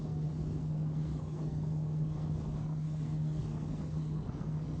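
Small motorboat under way, its engine running at a steady cruising drone with water rushing past the hull.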